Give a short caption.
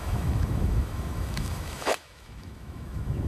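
Low gusting wind noise on the microphone.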